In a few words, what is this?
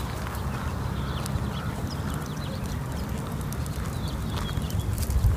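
thunder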